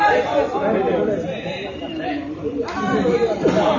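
Indistinct chatter of several men's voices talking and calling at once, with a single sharp knock a little under three seconds in.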